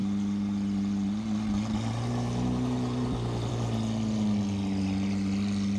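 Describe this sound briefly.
Lamborghini Aventador's V12 running at a low, steady idle as the car rolls slowly.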